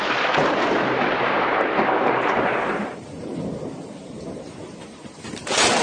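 Thunder from a lightning strike: a sudden crash that rumbles loudly for about three seconds and fades. About five and a half seconds in comes a second sharp, crackling thunderclap.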